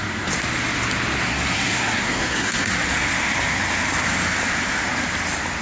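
City street traffic noise: a steady hum of vehicles that swells louder in the middle, with a couple of short clicks about three seconds in.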